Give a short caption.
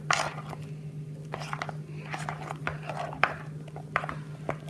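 A spoon stirring shaving cream in a glass baking dish: soft squishing of the foam with irregular sharp clicks where the spoon taps the glass, over a steady low hum.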